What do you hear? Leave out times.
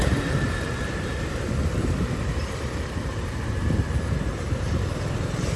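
Riding a motorbike through city traffic: steady engine and road noise with a heavy low rumble, surrounded by other passing motorbikes and cars.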